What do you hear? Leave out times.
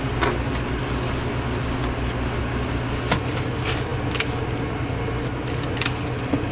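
A sub sandwich being assembled by gloved hands at a steel prep counter: scattered clicks, knocks and rustles of utensils, pans and wrapping paper over a steady low hum.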